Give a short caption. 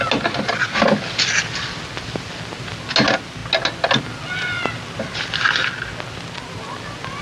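Scattered sharp clicks and knocks from an old candlestick telephone being handled.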